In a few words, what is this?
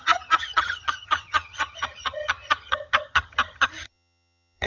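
laughter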